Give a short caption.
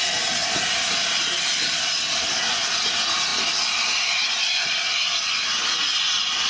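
Steam locomotive hissing steam in a loud, steady rush.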